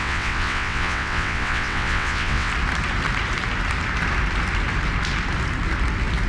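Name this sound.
crowd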